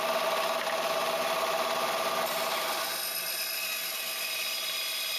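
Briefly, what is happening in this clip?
Bandsaw running.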